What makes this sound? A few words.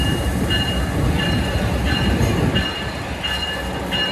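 locomotive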